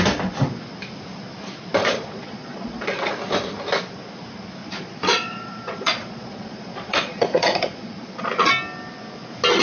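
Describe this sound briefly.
Dishes and cutlery clinking and clattering as they are washed up by hand: irregular knocks and clinks, a few ringing briefly.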